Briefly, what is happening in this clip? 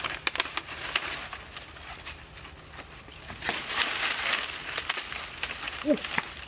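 Rustling and crackling of dry banana leaves.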